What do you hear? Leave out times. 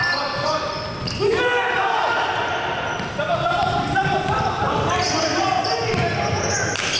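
Basketball bouncing on a hardwood gym floor, with a person's voice running over it throughout.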